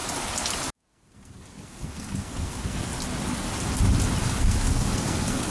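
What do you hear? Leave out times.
Steady rain falling, with scattered drops ticking.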